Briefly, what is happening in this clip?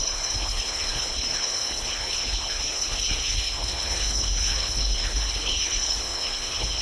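Tropical forest insects calling in several steady high-pitched layers.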